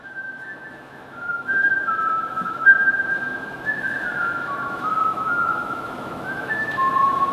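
A slow tune whistled in single clear notes, each held about half a second to a second, stepping up and down in pitch, growing louder about one and a half seconds in.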